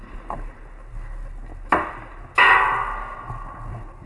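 Two sharp cracks in a paintball game, about two-thirds of a second apart. The second is the louder and leaves a metallic ring that fades over about a second.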